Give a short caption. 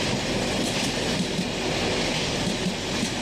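Freight train passing close by.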